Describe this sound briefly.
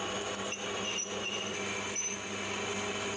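Metal lathe running while a grooving tool cuts a retaining-ring groove into a turned steel shaft. It gives a steady motor hum with a thin high whine from the cut and scattered small ticks of chips.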